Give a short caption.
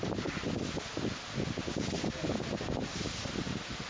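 Outdoor ambience.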